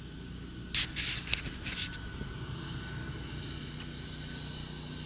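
An engine drones steadily and low, with a few short hissing bursts between about a half and one and a half seconds in.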